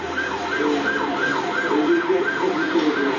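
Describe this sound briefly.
A siren yelping.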